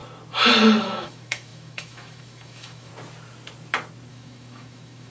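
A woman's short wordless vocal sound with a slightly falling pitch, about half a second in. Then three sharp, separate clicks over the next few seconds, the last one the loudest.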